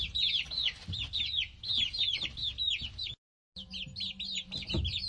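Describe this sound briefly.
A box full of young domestic chicks peeping without pause, many short high calls overlapping, with soft low knocks underneath.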